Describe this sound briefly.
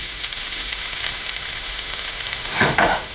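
Food sizzling in a pot on a kitchen stove as it is stirred, a steady hiss with sharp knocks of a utensil against the pot.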